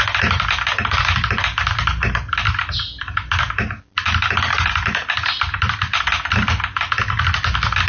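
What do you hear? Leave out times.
Vortexseries VX5 Pro mechanical keyboard with stock KTT Sea Salt linear switches and holee-modded stabilizers being typed on quickly and steadily.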